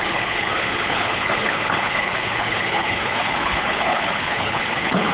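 Steady noisy background hum with a thin, constant high whistle. One sharp knock about four and a half seconds in.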